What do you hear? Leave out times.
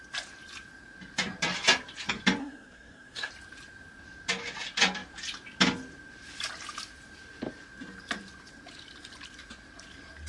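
Wooden spoon stirring and knocking against an enamelled Dutch oven as chicken broth is poured slowly into a flour roux, with liquid splashing and dripping between scattered light knocks.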